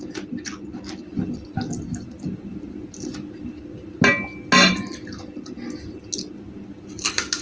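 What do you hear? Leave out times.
Close-up mouth sounds of biting and chewing crisp slices of unripe green mango, with light clicks of the slices touching a ceramic sauce bowl and plate.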